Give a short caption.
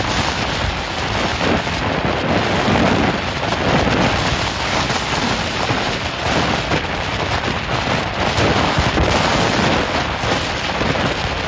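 Storm surf breaking and surging against a rock breakwater in strong wind.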